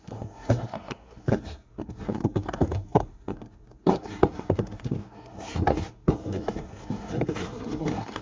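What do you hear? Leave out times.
Shrink-wrapped cardboard hobby boxes being slid out of a corrugated cardboard case and set down in a stack.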